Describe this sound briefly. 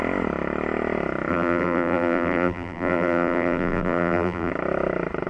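Yamaha YFZ450 ATV's single-cylinder four-stroke engine, running low with a few knocks and clatters.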